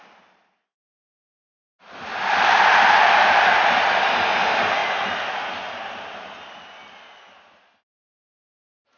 Soundscapes > Other
CRWDReac-SOCCER Millerntor Stadium Crowd Reaction Excited 01 PHILIPP FEIT FCSP 29.546 Sound Of Sankt Pauli
Authentic live recording from FC St. Pauli’s Millerntor Stadium, capturing the collective excitement of 29,546 passionate fans. The crowd roars with energy as the atmosphere swells — voices rise, anticipation builds, and a wave of cheers and shouts fills the stands.